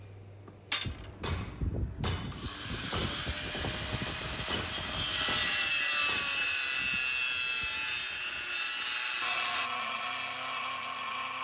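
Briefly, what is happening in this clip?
A few knocks.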